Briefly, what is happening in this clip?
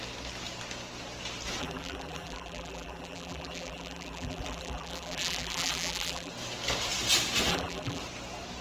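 Steady running and bubbling water from aquarium filtration, over a low electrical hum.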